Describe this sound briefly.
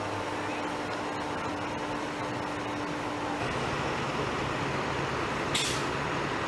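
Diesel engines of utility bucket trucks running steadily.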